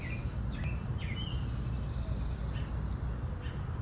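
Outdoor ambience with a few short bird chirps in the first second and a half, over a steady low background hum.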